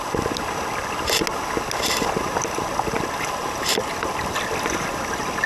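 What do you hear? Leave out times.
Muffled underwater pool sound picked up by a submerged camera: a steady hiss with sharp clicks and crackles of bubbles and moving water.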